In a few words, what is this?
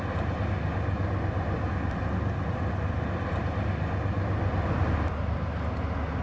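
ship engine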